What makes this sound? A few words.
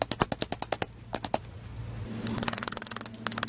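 flintknapping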